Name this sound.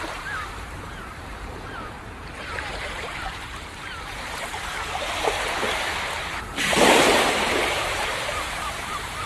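ocean waves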